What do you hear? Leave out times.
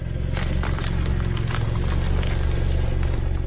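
Car tyres rolling slowly over objects and crushing them, with four bursts of crunching and cracking over the steady low sound of the engine running.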